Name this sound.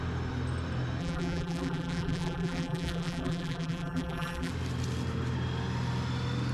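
engine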